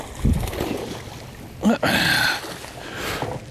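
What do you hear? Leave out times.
A hooked salmon thrashing and splashing at the surface beside a boat, with water slapping the hull in irregular surges.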